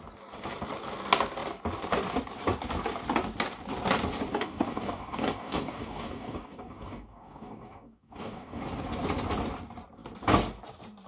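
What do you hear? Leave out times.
Cardboard box and plastic packaging of a Funko Pop figure being handled, rustling and clicking irregularly as the figure is taken out.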